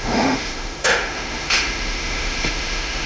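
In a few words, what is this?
snowmobile hood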